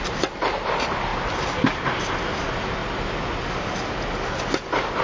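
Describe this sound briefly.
Tennis racket striking tennis balls.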